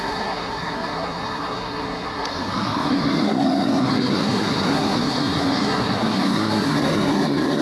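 Class 171 Turbostar diesel multiple unit's underfloor diesel engines running steadily. About three seconds in they rev up as the train pulls away, the note rising and getting louder, with a further rise in power near the end.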